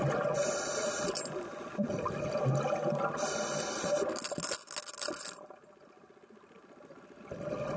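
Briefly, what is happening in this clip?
Scuba diver breathing through a regulator underwater: short hissing inhales alternate with longer bubbling exhales, about four breaths in all, with quieter pauses between them.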